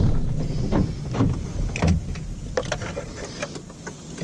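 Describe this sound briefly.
A vehicle's engine running with road noise.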